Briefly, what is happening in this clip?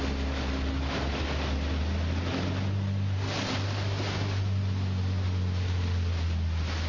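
Marine engine running hard with a steady low drone whose pitch steps up or down several times, over rushing water spray and wind on the microphone.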